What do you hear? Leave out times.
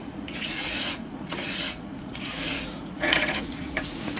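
Hands sweeping crumbled Kkobuk chip fragments across a wooden cutting board into a pile.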